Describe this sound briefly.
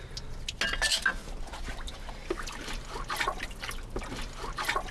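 Digging through waterlogged privy muck: wet liquid trickling and dripping.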